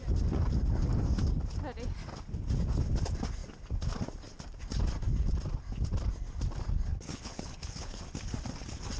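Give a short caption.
Horses' hooves thudding on soft grass turf as they are ridden at speed, heard close up from on horseback, an irregular run of dull beats throughout.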